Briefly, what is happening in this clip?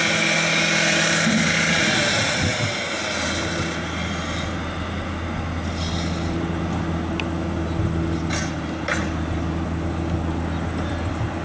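Diesel-hydraulic Vossloh G1000 shunting locomotive running steadily on the move, its engine a low, even drone.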